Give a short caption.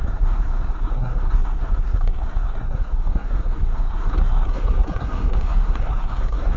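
Loud, steady rumble of a vehicle driving along a road, heard from inside the cabin, with the deep low rumble of road and engine noise dominant throughout.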